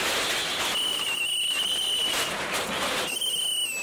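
Backhoe loader's bucket tearing into a small shop's corrugated sheet-metal shutter and roof: a burst of crashing, clattering metal, then high, steady screeching of metal, once for over a second and again more briefly near the end.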